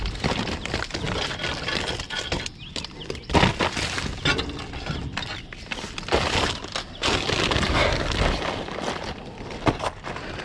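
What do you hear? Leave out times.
Roof tiles clattering and clinking, with irregular sharp knocks and scraping as they are stepped on and handled.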